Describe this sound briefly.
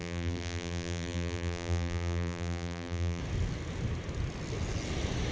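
Wind rumbling on the microphone and surf washing in as a spinning reel is cranked against a hooked fish.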